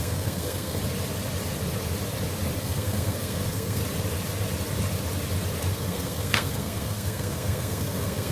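Masala frying in oil in an aluminium pot, a steady sizzle, with a single sharp click about six and a half seconds in.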